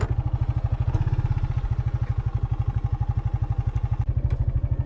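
Suzuki Gixxer 155's single-cylinder engine idling with a steady, even pulse, its valve clearance freshly adjusted.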